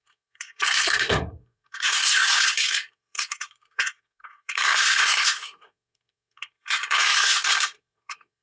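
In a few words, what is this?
roller chain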